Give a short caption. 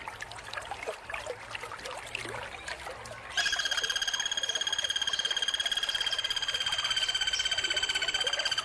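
Caged flameback woodpecker giving long, even, high-pitched rattling trills.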